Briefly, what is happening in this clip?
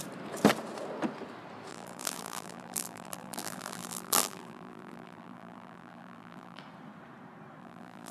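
A car's rear door being unlatched and swung open, with handling noise.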